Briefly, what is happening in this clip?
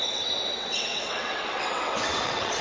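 Volleyball rally on a gym court: sneakers squeaking on the floor in short high chirps, with the dull knocks of the ball being played, echoing in a large hall.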